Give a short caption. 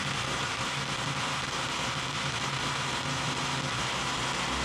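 Corded electric drill with a 6 mm bit running steadily, boring slowly into porcelain floor tile: a steady motor hum with a harsh hiss over it.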